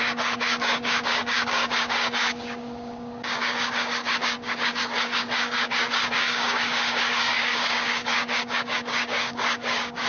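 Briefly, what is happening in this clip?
Sanding block rubbed by hand back and forth over the face of a round wooden chopping block in quick, rhythmic strokes.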